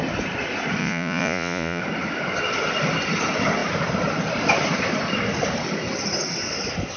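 Loaded two-deck car-carrier freight wagons rolling past: a steady rumble and rattle of wheels on the rails, with a thin high ringing above it. It eases off slightly near the end as the train draws away.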